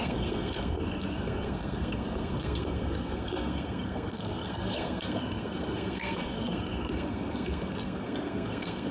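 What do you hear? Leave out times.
Fingers squishing and mashing rice soaked in water in a bowl, with small wet clicks and drips as the rice is squeezed and lifted.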